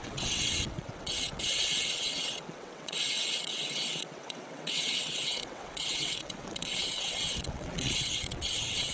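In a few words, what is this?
fly reel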